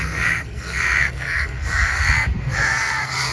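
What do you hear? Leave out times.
Crows cawing.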